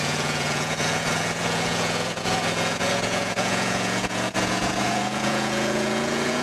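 Ford F-series pickup engine held at high revs for a burnout, its pitch holding steady and then climbing slowly through the second half, over a constant wash of noise.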